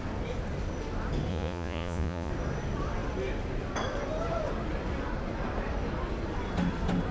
Amsterdam Airport Schiphol, Netherlands - cafe bar
October 2014